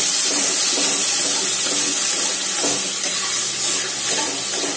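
Mango pulp sizzling as it is poured into hot ghee-roasted semolina in an aluminium kadhai, with a spatula stirring and scraping through the mixture. The sizzle is a steady hiss that slowly fades.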